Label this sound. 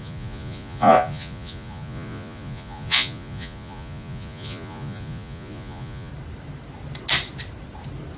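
plastic bag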